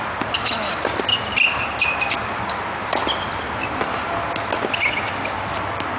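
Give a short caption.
Tennis rally on an outdoor hard court.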